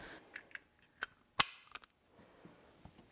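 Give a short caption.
A hand wrench clinking on a steel sway bar link bolt: scattered sharp metallic clicks.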